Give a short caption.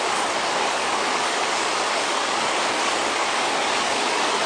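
Steady rainfall.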